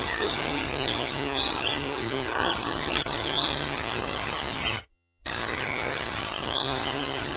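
Scattered short, high bird calls over a steady hiss of outdoor noise. The sound cuts out completely for about half a second a little past the middle, and a quick run of high calls comes near the end.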